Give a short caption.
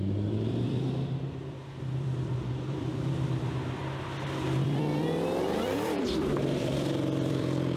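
Ford Mustang accelerating hard, its engine revving up in repeated rising pulls through the gears.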